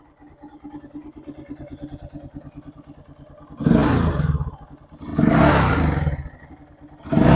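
2006 Yamaha XT660R's single-cylinder four-stroke engine idling with an even pulse, then revved hard three times, each rev lasting about a second.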